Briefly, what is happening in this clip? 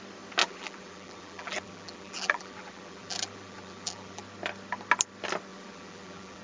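Irregular small clicks and taps of wires, crimp connectors and terminal screws being handled and fitted into the terminal block inside a bench grinder motor's metal junction box, with a few soft low thuds among them. A faint steady hum lies under it.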